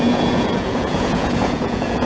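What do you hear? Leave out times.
Freight train cars rolling past close by: a steady rumble of wheels on rail with clacking over rail joints and a steady low hum.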